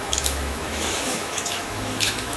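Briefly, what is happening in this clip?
Close-up eating by hand: chewing and wet mouth clicks, with squelching of curry-soaked rice as fingers mix it and a boiled egg is bitten. Many sharp clicks throughout, over a low hum that comes and goes.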